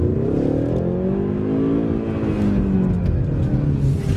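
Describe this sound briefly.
Ford Mustang EcoBoost's turbocharged 2.3-litre four-cylinder engine heard from inside the cabin while being driven hard on a course. The engine note climbs under acceleration and falls away as the throttle is lifted, several times over, over a steady low rumble.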